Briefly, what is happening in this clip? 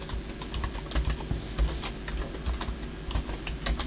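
Typing on a computer keyboard: irregular bursts of quiet key clicks as text is entered.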